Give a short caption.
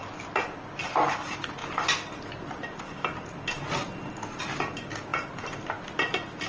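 Fried chicken pieces being mixed by hand into a yogurt and spice marinade in a stainless steel bowl: irregular clicks and knocks of the pieces and fingers against the bowl's metal sides.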